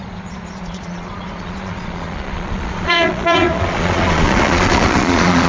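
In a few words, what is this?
diesel train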